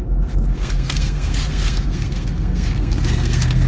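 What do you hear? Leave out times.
Car interior noise while driving: a steady low rumble of engine and road.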